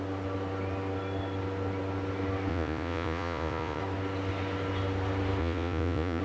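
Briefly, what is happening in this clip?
Electric guitar and amplifier holding a steady drone: a strong low hum with a stack of steady overtones above it.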